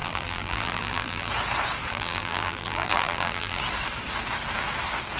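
Bicycle rolling over packed, frozen snow: a steady crunching tyre noise with small irregular surges, over a low rumble.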